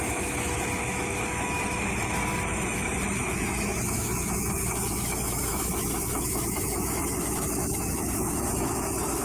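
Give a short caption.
Tennant 830-II street sweeper running as it drives and sweeps, its side broom brushing the pavement. The machine noise is steady.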